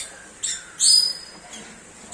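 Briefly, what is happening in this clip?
Small caged parrots calling: short, sharp, high-pitched chirps and squawks at irregular intervals.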